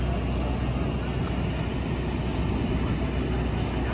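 Steady, low rumble of aircraft engine noise from a plane flying a display.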